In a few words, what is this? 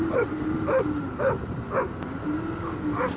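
dog; concrete blocks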